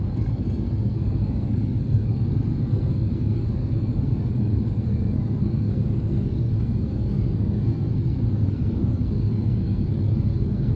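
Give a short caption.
Steady low cabin rumble of an Airbus A330-300 in descent: engine and airflow noise heard from inside the cabin at a window seat over the wing.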